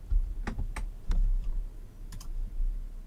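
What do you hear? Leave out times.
Computer keyboard keys and mouse buttons being pressed in irregular taps and clicks, some with a dull low thud.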